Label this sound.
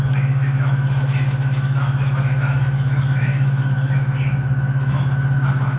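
hum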